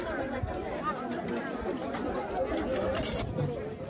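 Several people talking at once in overlapping, indistinct chatter, with a short hissy swish about three seconds in.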